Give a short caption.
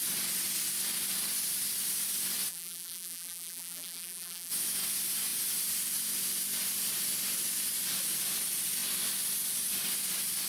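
Compressed-air gravity-feed paint spray gun hissing steadily as it sprays engine paint. A steady low hum runs underneath.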